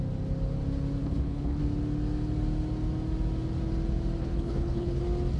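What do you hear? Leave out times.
2016 Camaro SS's 6.2-litre V8, fitted with long-tube headers and a full aftermarket exhaust, heard inside the cabin under hard track driving.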